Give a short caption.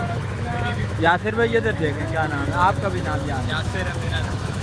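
A wooden passenger boat's engine running steadily under way, a continuous low drone, with men's voices over it at times.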